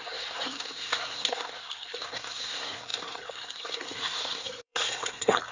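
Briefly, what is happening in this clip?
Pond water poured from a plastic dipper bowl over a bather's head and body, splashing and trickling back into the pond.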